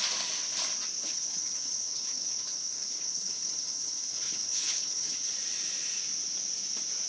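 Crickets chirping in a steady high-pitched drone, with a few brief noises near the start and about four and a half seconds in.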